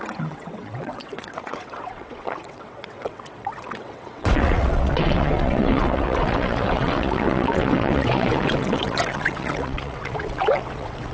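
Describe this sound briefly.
Water dripping and splashing as an arowana leaps from a rainforest river.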